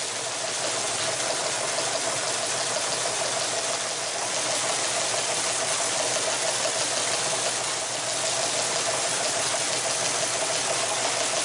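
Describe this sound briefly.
Teletype Model 19 running at speed, its page printer typing line after line from punched tape fed through the transmitter-distributor. It makes a continuous rapid mechanical clatter over a steady motor hum.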